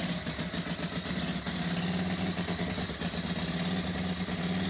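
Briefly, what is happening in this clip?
Freshly rebuilt 1955 Harley-Davidson Panhead V-twin engine running on a run stand with short open pipes.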